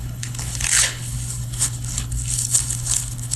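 Hook-and-loop fastener on a back brace's waist strap being pulled and pressed shut, with scratchy ripping rasps, the loudest about half a second in, amid fabric rustling.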